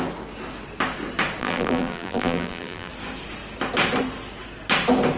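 Chalk writing on a blackboard: a run of short taps and scrapes at irregular intervals as the letters are formed.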